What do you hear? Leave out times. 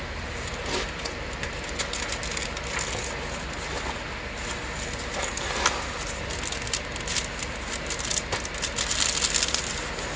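Cardstock pages and flaps of a handmade paper journal folio rustling, with light taps and clicks as it is folded shut, turned and opened again, over a steady low hum.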